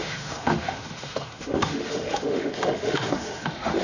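Black plastic spatula stirring and tossing rice in a stainless steel pot: the rice grains rustle, and the spatula scrapes and knocks against the pot's side and bottom at irregular intervals.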